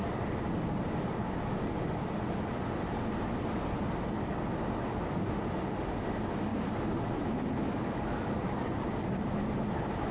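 Steady low drone of the car ferry Dai-10 Kofuji's engines under way, with a constant rush of wind.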